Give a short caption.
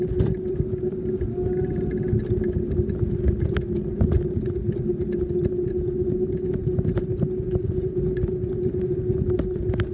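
Motorized wheelchair running at speed: a steady motor whine holding one pitch over a low rumble of wheels on the road, with scattered light clicks and rattles.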